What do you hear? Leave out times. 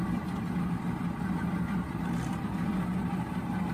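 Boston Whaler Outrage's outboard engine running at a steady speed while the boat is under way, with a constant low drone and no change in pitch.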